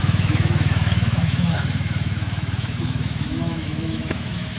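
An engine running at idle: a steady low rumble with a fast even pulse that eases off slightly toward the end.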